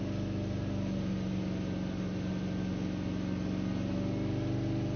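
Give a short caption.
Outboard motor of a river boat running hard at speed, a steady engine note over the rush of spray and churning water.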